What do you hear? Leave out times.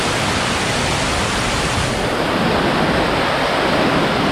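Mekong River cascades rushing over rock ledges: a steady, loud rush of white water.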